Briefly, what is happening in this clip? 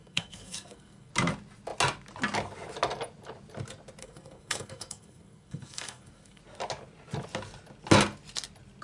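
Irregular clicks, taps and light clatter of plastic cutting plates and small metal dies being picked up and set down on a die-cutting machine's platform.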